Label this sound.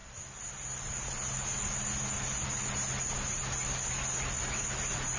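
insects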